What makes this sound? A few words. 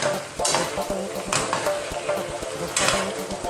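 stirring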